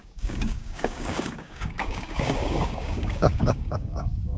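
Water splashing and sloshing as an alligator moves off through floating plants beside the boat, with low voices.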